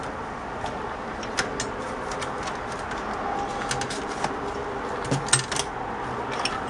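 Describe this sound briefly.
Scattered light clicks and knocks of a TV power-supply circuit board being handled and set into the set's sheet-metal chassis, over a steady background hiss.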